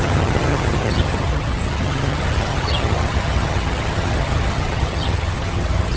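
Steady wind and sea noise with a deep, fluttering rumble of wind buffeting the microphone. Four faint, short, high chirps come through about one, three, five and six seconds in.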